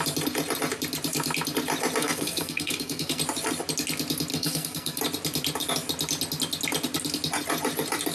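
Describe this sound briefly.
A metal fork whisking a thick mayonnaise dressing in a ceramic bowl: rapid, regular clicking of the tines against the bowl with a wet stirring sound underneath.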